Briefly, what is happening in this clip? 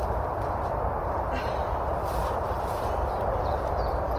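Footsteps on dry leaf litter, a scattered run of irregular crackling steps over a steady background hiss.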